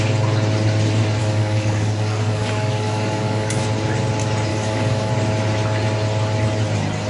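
Electric dog hair clippers buzzing steadily, with a couple of short clicks and a brief dip in the buzz near the end.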